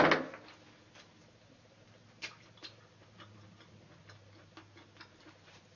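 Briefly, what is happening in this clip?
Close-miked eating of king crab leg meat: scattered small wet clicks and smacks of chewing.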